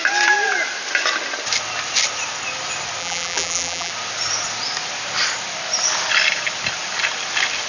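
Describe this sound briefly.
Scattered light clicks and taps of a spoon and hands working with vegetables.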